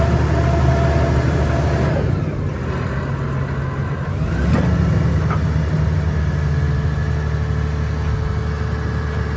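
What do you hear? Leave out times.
Vögele Super 1800-3i asphalt paver's diesel engine running steadily.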